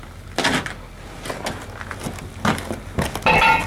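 A few separate light clicks and knocks, with a short cluster of them near the end, as hands and the camera move over cast iron boiler sections.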